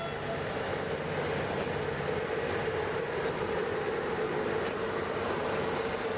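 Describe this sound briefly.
LE5100 electric locomotive EA 40-0514-6 running past close by while shunting: a loud, steady hum over rolling wheel noise.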